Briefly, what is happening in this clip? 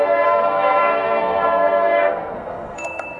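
CSX freight locomotive's air horn blowing for a grade crossing ahead.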